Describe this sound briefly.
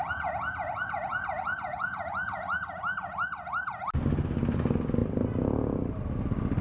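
Motorcycle engines running at a ride's start.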